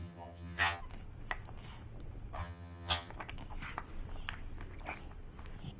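Small clicks and taps of wooden number pieces being handled and fitted into the slots of a wooden toy clock puzzle, with one sharper click about two and a half seconds in.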